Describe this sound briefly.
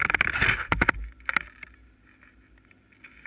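Ski sliding over snow heard through a camera mounted on the ski itself: a loud, steady hiss and scrape.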